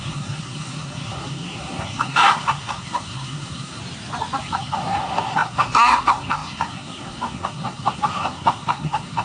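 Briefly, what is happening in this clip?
Flock of domestic geese honking, in repeated runs of quick calls with louder single honks among them.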